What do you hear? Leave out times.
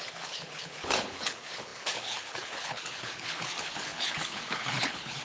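Boston Dynamics legged robots walking.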